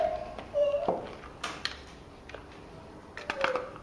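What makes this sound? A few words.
plastic parts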